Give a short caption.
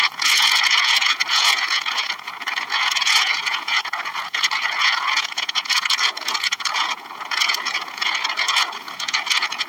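Golf-cart taxi riding along.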